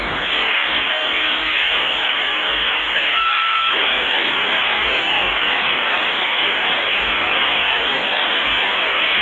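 Steady hiss of telephone-line static, with one short beep about three and a half seconds in: a dead line after the call drops for lack of credit.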